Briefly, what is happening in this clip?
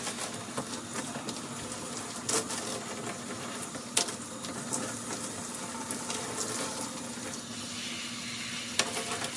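Handheld shower head spraying water onto shampooed hair, rinsing out the lather: a steady hiss of running water with a few sharp knocks and clicks.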